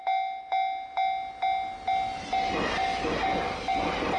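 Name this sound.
passing train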